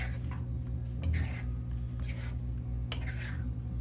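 A utensil stirring and scraping through a thick, creamy chicken and vegetable mixture in a pan, in about six short, wet strokes, over a steady low hum.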